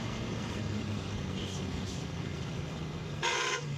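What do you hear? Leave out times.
A bus driving, its engine and road noise running steadily in the cabin, cut by loud horn blasts.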